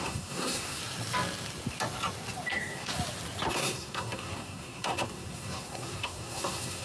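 Metal barbecue tongs clicking and tapping against meat and the grill grate as pieces are turned, in irregular sharp clicks, the loudest about five seconds in, over faint sizzling of meat on a charcoal grill.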